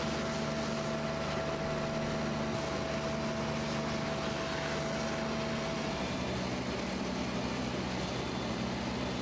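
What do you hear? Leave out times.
Fire apparatus engines and pumps running steadily: a constant droning hum with a steady higher tone over it. The pitch and mix change abruptly a few times.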